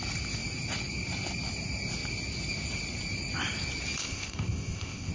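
Insects trilling steadily in several high, unbroken tones, the highest tone dropping out a little past the middle. A single sharp click comes about four seconds in.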